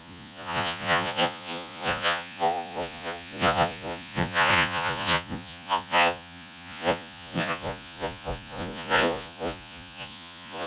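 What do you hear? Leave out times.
Dishes and utensils clinking and knocking over and over, over a steady hiss.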